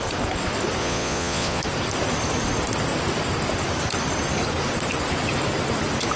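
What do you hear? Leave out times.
Short, sharp crunches and clicks of fried diving beetles (Dytiscus) being chewed and picked from a pile, scattered irregularly.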